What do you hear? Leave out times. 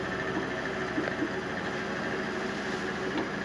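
Forage wagon unloading chopped grass silage behind a tractor: the tractor engine running steadily under the clatter and hiss of the wagon's scraper-floor chains and rollers pushing the load out of the back.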